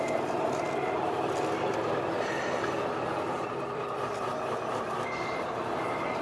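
Tamiya 1/14 Scania RC truck's sound module playing a steady diesel engine sound as the truck creeps forward, with short high beeps sounding a few times, mostly in pairs.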